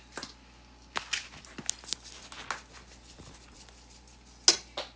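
Container of grated Parmesan cheese shaken over a plate of spaghetti: scattered light taps and clicks, with two sharper clicks near the end.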